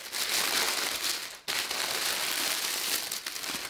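Thin white tissue paper crinkling and rustling as it is pulled open and handled, with a brief pause about one and a half seconds in.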